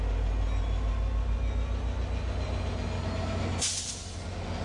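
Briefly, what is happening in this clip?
MBTA commuter rail diesel locomotive running close by with a steady low engine drone.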